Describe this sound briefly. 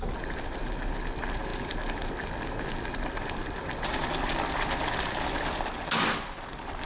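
Food frying and sizzling in a pan while it is stirred.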